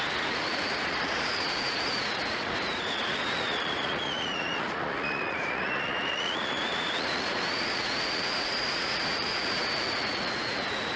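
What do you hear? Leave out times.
Steady rushing of airflow over the onboard camera of a Top RC Lightning glider in soaring flight.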